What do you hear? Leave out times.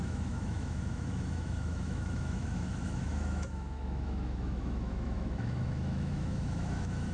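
CF Moto X10 ATV's V-twin engine running while riding, its revs rising and falling in steps with the throttle.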